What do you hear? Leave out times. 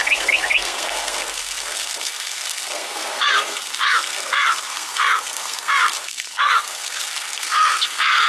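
A thin stream of water from a toy hand pump spattering onto mud, under wild birds calling.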